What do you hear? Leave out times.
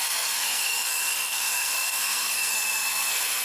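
Corded electric drill spinning a felt buffing wheel.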